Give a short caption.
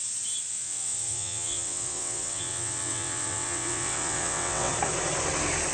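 Outdoor ambience.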